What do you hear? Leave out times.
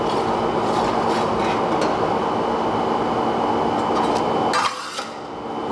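Steel bar stock and tongs clinking against metal at a coal forge.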